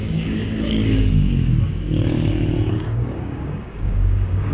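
Songthaew, a pickup-truck passenger bus, engine running and revving as it drives, over a steady low road rumble. The engine note rises and falls as it changes speed.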